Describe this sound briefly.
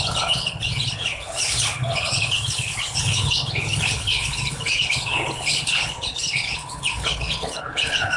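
A flock of young domestic chicks peeping all at once, a dense run of short, high chirps overlapping with no pause.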